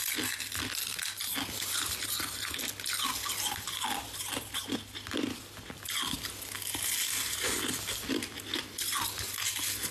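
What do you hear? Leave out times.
A person biting and chewing hard ice close to the microphone: a dense, continuous run of sharp crunches and cracks over a faint steady low hum.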